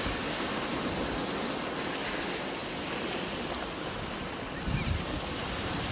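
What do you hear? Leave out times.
Small sea waves washing up a sandy beach and around rocks.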